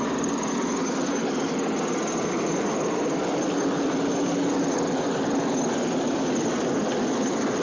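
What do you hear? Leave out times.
Chinese Navy helicopter hovering low overhead: a loud, steady rotor and turbine din with a thin high whine.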